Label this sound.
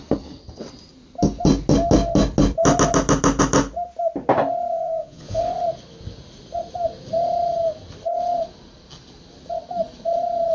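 dove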